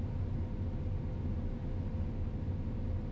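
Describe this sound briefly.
John Deere S680 combine's diesel engine and machinery running steadily, heard from inside the cab: a constant low rumble with a steady high whine over it.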